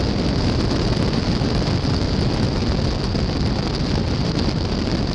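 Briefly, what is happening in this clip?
Mooney light airplane's piston engine and rushing airflow picked up by a camera mounted outside at the tail tiedown, mostly wind noise.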